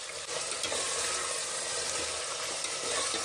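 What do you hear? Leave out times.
Brinjal, tomato, onion and peas sizzling in the hot oil of an aluminium pressure cooker as they are stirred with a steel ladle. The sizzle is a steady hiss, broken by a few sharp clicks of the ladle against the pot.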